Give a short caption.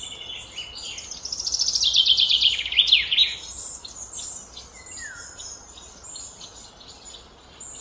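Wild birds chirping and calling.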